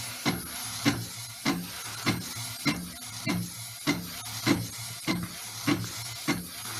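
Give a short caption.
Print head carriage of an Epson 1500W inkjet converted to a direct-to-garment printer, sweeping back and forth while printing onto a t-shirt.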